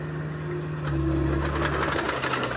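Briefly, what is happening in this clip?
Heavy diesel engine running steadily.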